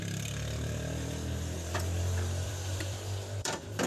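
A fine spray hisses over a steady motor hum while the engine bay of an opened-up Nissan A12 engine is sprayed, with several sharp metallic clicks near the end.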